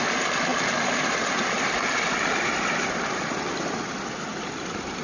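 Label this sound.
running water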